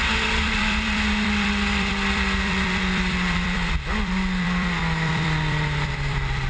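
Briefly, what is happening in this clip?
Suzuki GSX-R1000 K7's inline-four engine at speed on track.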